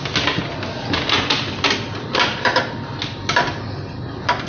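Irregular sharp clicks and taps of cables and plug connectors being handled and fitted at the back of a phone-case printer, over a steady low hum.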